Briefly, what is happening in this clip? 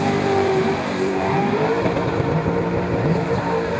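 Holden Commodore ute's GM LS V8 held at high revs during a burnout, the revs dipping briefly and climbing back a few times, with the rear tyres spinning against the pavement.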